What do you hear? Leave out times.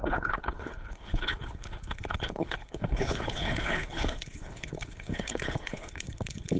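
Underwater noise as the camera moves through the water: churning water against the housing.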